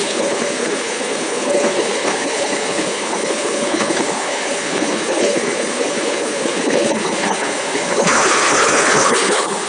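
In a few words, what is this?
vacuum cleaner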